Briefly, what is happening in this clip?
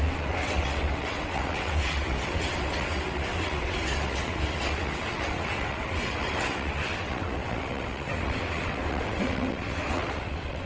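Tokyo Metro Marunouchi Line subway train pulling out of the station and running past along the platform: a steady, loud rumble of wheels on rail with scattered clicks, echoing in the underground station.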